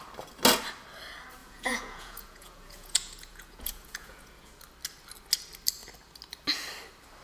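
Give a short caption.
A person drinking from a small plastic bottle and swallowing, with small clicks and mouth sounds between sips.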